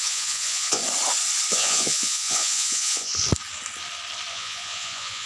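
Pork, potato and tomato curry sizzling in a black iron wok while being stirred, with several short scraping strokes over the steady hiss. About three seconds in there is a sharp tick and the sizzle drops to a quieter hiss.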